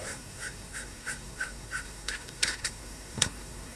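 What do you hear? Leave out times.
Steel pull stud being unscrewed by hand from a cut-off 40-taper holder piece.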